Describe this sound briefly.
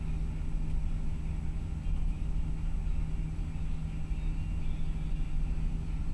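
Steady drone of a bus engine and road noise heard from inside the moving bus, with a constant low hum.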